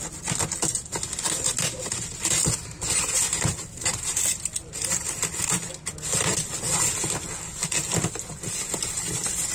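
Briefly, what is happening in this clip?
Packing tape being peeled and torn and plastic wrap crinkling as a taped box is opened by hand: irregular crackles and sharp snaps, with a faint steady high-pitched hiss behind.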